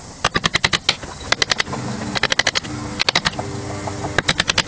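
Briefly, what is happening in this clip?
Japanese chisel being struck with a hammer to chop a mortise in wood.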